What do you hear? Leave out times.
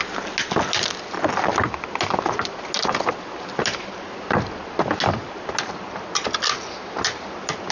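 Trekking pole tips and boots striking rocks as a hiker climbs a boulder field.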